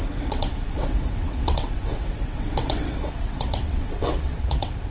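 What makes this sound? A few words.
computer mouse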